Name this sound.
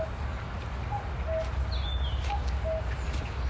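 bird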